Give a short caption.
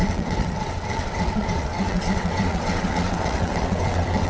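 Alco 12-cylinder 251B diesel prime mover of an RS-18u locomotive idling cold after a cold start, a steady, rapid exhaust beat.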